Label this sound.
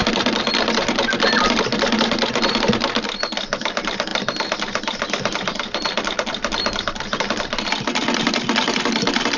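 sewing machine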